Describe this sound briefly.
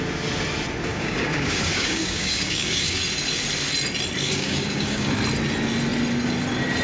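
A motorcycle sliding on its side along the road, its metal grinding and scraping on the asphalt in a continuous rasping noise that throws off sparks.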